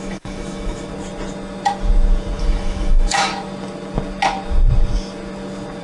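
Rubber spatula stirring a thick cream cheese mixture in a stainless steel mixing bowl, scraping and knocking against the metal with three sharp clicks and a few dull thuds. A steady low hum runs underneath.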